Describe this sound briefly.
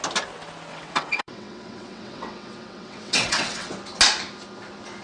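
A few sharp knocks and clatters.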